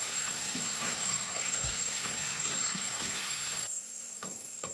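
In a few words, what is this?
liquid pouring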